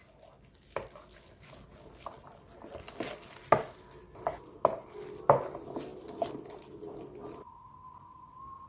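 Wooden spoon stirring thick chili sauce in a glass mixing bowl: irregular wet squishing with sharp taps of the spoon against the glass. The stirring stops about three-quarters of the way in, leaving a faint steady tone.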